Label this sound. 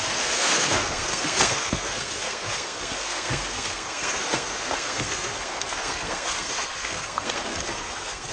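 river rapids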